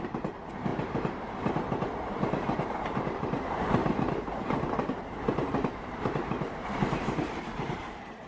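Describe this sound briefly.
Twin WDG3A ALCO diesel locomotives passing at speed with a passenger train.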